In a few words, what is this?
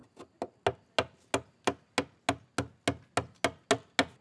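chisel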